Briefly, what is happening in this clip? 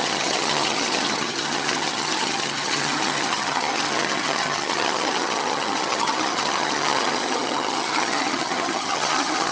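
Live steam model of ET&WNC No. 12 'Tweetsie' running steadily along the track, heard from just behind its cab: a continuous loud mix of the locomotive working and its wheels rolling on the rails.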